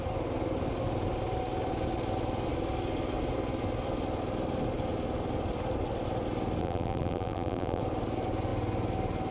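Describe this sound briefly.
A vehicle engine running steadily as the vehicle moves along.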